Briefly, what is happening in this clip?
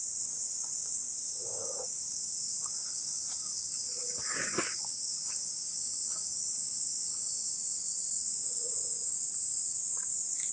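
Dense, steady, high-pitched insect chorus in summer woodland.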